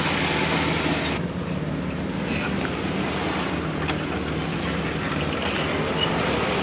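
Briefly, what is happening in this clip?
Jeep engine running at low speed as it crawls over slickrock, a steady low hum under a steady rushing noise.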